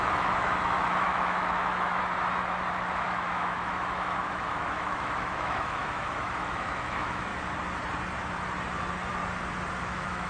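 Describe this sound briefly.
Large concert crowd screaming and cheering without a break, with a low steady hum underneath.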